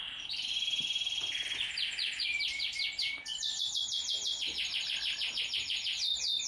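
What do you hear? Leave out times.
Hybrid zebra finch × owl finch chick, 19 days old, calling almost without pause during hand-feeding.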